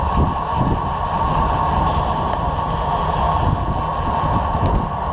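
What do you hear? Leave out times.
Wind rushing over a bike-mounted action camera's microphone with steady road and tyre rumble as a road bike rides at speed.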